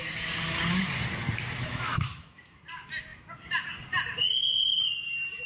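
A football kicked hard with one sharp thump about two seconds in, after a couple of seconds of rushing noise. Near the end comes a referee's whistle in one long, steady blast, with players' voices in between.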